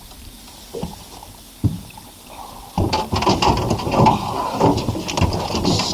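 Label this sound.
boat knocks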